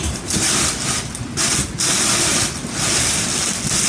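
Tissue-paper wrapping rustling and crinkling as it is handled, in several uneven spells.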